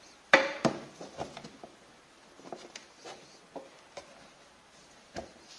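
Plastic clicks and light knocks of a Yamaha Mio Soul i 125 scooter's stock ignition coil and its wiring being handled and unplugged by hand. A sharp click about three-quarters of half a second in is the loudest, with another just after it, then scattered smaller clicks and rustles.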